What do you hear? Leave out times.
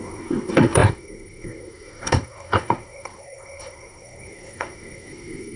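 A series of irregular knocks and clinks from objects being handled and set down.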